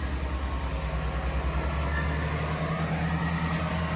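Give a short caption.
Chiltern Railways diesel multiple unit running along the platform, its underfloor diesel engines drumming steadily under wheel and rail noise that swells as it nears.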